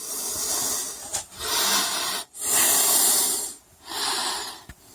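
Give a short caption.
A person breathing audibly close to the microphone.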